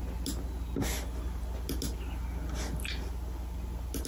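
Computer mouse clicking about eight times at irregular intervals, a louder click about a second in, over a low steady hum.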